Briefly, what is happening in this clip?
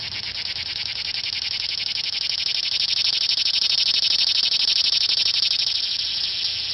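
Cicadas singing in chorus.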